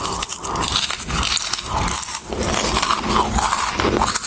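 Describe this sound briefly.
Crunchy Harvest Snaps baked snack crisps being chewed close to a microphone, with a steady run of irregular crunches and crackles.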